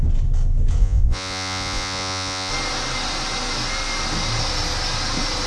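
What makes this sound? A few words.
drill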